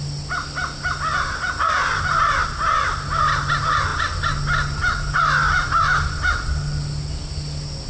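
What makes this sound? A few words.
animal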